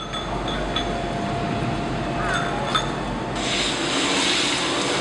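Steady machinery rumble from a moored saury fishing boat, with a few sharp metal clinks. About three and a half seconds in the sound switches abruptly to a louder hiss of unloading noise.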